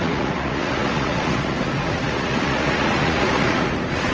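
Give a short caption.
Heavy storm rain pouring down, a loud, steady hiss of a downpour.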